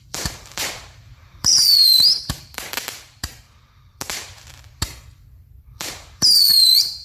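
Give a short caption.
Small fireworks going off.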